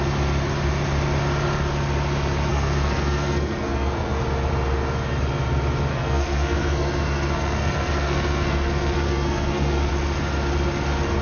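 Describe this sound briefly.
Ursus C-360 tractor's four-cylinder diesel engine running under load while pulling a cultivator, heard from inside the cab.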